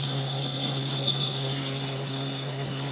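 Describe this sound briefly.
Light helicopter in flight, heard from inside the cabin: a steady drone of engine and rotor with a constant low hum and a thin high whine over a rush of air noise.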